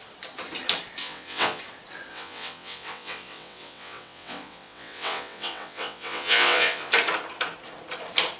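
A raccoon clawing and nosing at a microwave oven's door, trying to pry it open: irregular clicks, knocks and scrapes against the door, with a louder spell of scraping and rattling about six and a half seconds in.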